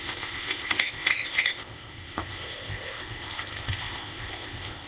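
Finely chopped onion sizzling in hot oil in a kadhai as a silicone spatula stirs it, with a few short scrapes about a second in.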